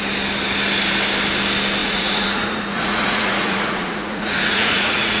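A karateka's slow, forceful breathing through the mouth: three long hissing breaths, each swelling and fading, over a faint steady hum.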